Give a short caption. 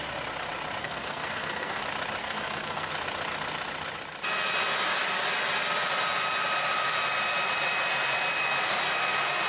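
Tractor engine running.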